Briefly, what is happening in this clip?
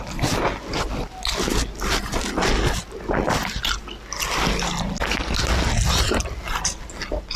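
Close-up eating sounds: crisp fried food crunched between the teeth and mouthfuls chewed.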